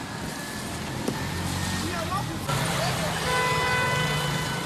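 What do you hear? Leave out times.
A vehicle horn held in two long steady blasts.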